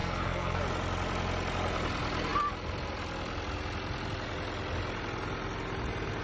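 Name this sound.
tractor engine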